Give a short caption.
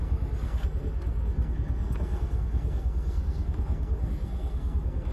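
Steady low drone of the yacht's engine.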